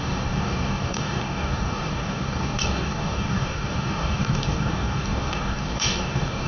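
Wood fire burning in a metal fire pit, giving three sharp pops, the loudest about five and a half seconds in, over a steady low rumble.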